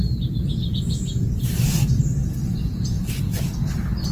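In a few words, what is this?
bird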